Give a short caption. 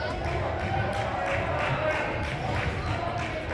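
Indoor basketball game sounds in a large, echoing gym.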